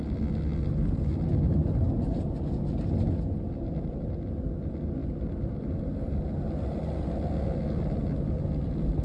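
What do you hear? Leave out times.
Steady engine and tyre noise inside a vehicle's cabin while driving at motorway speed.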